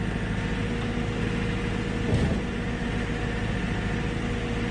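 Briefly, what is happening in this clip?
Trailer concrete pump running steadily, its engine humming.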